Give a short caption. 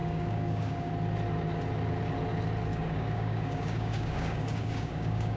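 Mercedes-Benz O530G Citaro articulated bus under way, heard from inside: its diesel engine makes a steady drone, with a constant high whine running over it.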